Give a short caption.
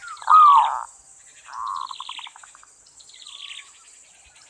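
Zebra dove cooing.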